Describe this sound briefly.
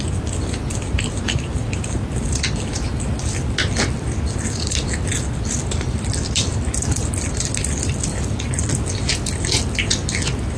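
A cat chewing and gnawing raw goose neck: faint, irregular wet clicks and crunches of teeth on meat and bone.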